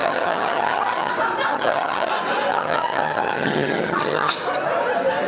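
Audience laughing.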